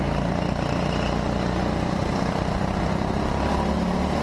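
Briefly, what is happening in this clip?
Go-kart engine running steadily at speed, heard from on board, with other karts' engines around it on the track.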